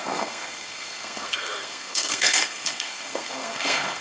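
Potatoes and a minced-meat cutlet frying in a pan with a faint steady sizzle while a metal spoon stirs them, with a quick cluster of spoon clinks against the pan about two seconds in.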